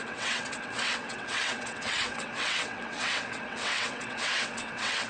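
Plastic trigger spray bottle being squeezed over and over, misting water onto a potted plant: about ten short hissing squirts, roughly two a second.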